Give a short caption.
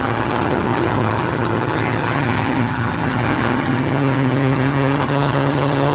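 Tuned Volvo 850 T5R's turbocharged five-cylinder engine heard from inside the cabin while driven hard.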